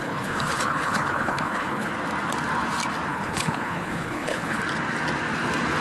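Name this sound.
wind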